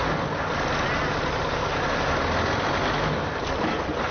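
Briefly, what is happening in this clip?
Heavy diesel construction machinery running: a mini Komatsu bulldozer and a dump truck working.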